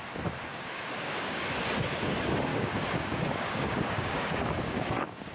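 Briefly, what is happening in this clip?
Very strong wind buffeting the microphone over lake waves breaking against the shore.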